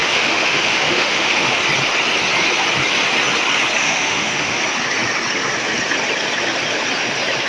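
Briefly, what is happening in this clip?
Mountain stream rushing over rocks in a small cascade, a steady rush of water that grows gradually fainter.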